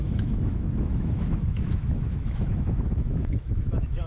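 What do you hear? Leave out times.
Heavy wind buffeting the microphone, with waves washing against the hull of a small boat at sea.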